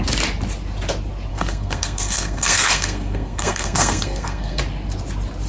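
A shiny trading-card pack wrapper rustling and tearing as it is pulled open, with the cards inside sliding against each other as they are taken out. The loudest rustle comes about two and a half seconds in.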